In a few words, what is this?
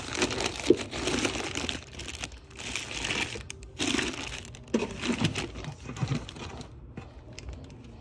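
paper bag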